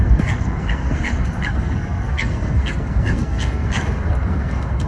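Gulls calling over open water: a quick series of short, harsh, downward-falling calls, two to three a second, that stops about four seconds in.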